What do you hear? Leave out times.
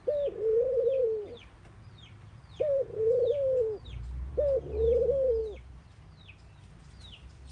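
Collared dove cooing over and over.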